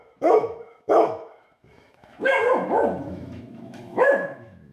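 A dog barking six times: three sharp barks in quick succession, then two more close together and a last one about four seconds in, each dropping in pitch.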